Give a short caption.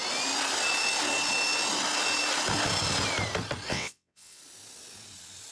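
Electric palm sander running steadily as it sands the charred wood slats of a stool seat.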